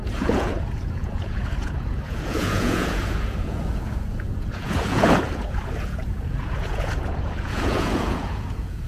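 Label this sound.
ocean waves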